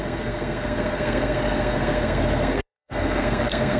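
Steady room tone with a faint steady hum and no distinct events, cut off to total silence for a fraction of a second just before three seconds in.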